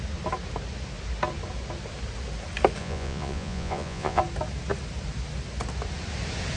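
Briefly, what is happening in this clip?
Footsteps crackling on dry leaf litter and the light knocks of a wooden pack frame and wicker basket being set down, as scattered clicks over a steady low rumble.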